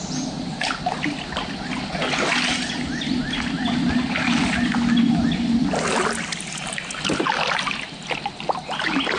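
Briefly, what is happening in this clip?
Kayak paddle dipping into calm river water, with irregular splashes and dripping trickles from the blades as the small kayak is paddled along.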